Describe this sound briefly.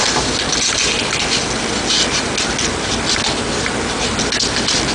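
Origami paper being folded and creased by hand: irregular crinkles and crisp little snaps of paper.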